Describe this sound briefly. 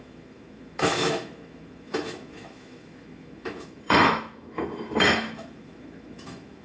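Clicks and clatter at a four-slice stainless-steel toaster as the toast is popped up and lifted out onto a ceramic plate.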